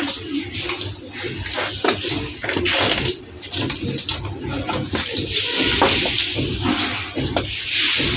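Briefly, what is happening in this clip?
Chicken frying in oil in a pan: a faint, steady sizzle with irregular small crackles, the oil not yet very hot.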